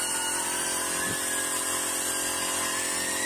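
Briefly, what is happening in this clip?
A power tool running steadily, with a whine that slowly dips and rises in pitch over a constant hum and hiss.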